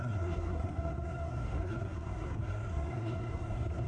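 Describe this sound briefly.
Small FPV drone's electric motor and propeller whining at a steady pitch, recorded on board, with heavy wind rushing over the microphone.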